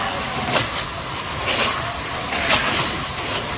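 Slot-car trucks racing around a multi-lane track, their small electric motors whining in high gliding pitches as the cars sweep past about once a second.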